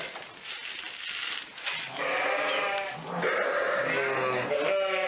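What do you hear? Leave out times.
Sheep bleating: several long, quavering bleats, one after another, with short gaps between them.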